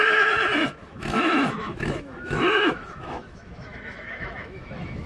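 Horse neighing: one long, loud call, then two shorter calls that rise and fall in pitch about one and a half and two and a half seconds in.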